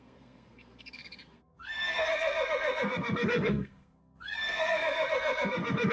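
A horse whinnying twice. Each whinny lasts about two seconds, starts high, then wavers and falls in pitch. A faint, brief high trill comes before them, about a second in.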